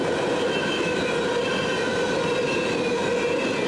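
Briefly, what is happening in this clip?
Freight train of covered hopper cars rolling past close by: a steady rumble of wheels on rail, with high, wavering squeal tones from the wheels running over it.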